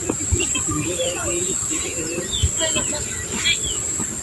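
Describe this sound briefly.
Birds chirping and calling in short, scattered notes over a steady high-pitched hum, with faint voices low in the background.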